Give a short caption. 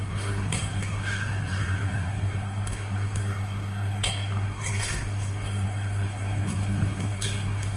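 Eating sounds: a metal spoon clinking and scraping on a plate of fried instant noodles and rice, with a few brief slurps as noodles are sucked up, over a steady low hum.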